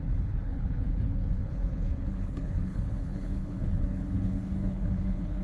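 A car driving at speed, heard from inside the cabin: a steady low road rumble with a constant hum underneath.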